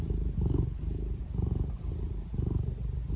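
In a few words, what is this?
cat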